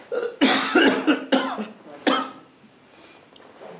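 A man coughing close to the microphone: a quick run of about five coughs in under two seconds, with one last cough about two and a half seconds in.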